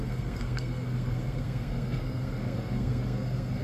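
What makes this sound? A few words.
electrical hum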